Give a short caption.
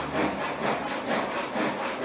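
Back saw cutting across a piece of wood held on a bench hook, in steady rhythmic push-pull strokes.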